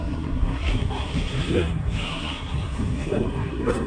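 Indistinct voices talking, with a steady low background rumble.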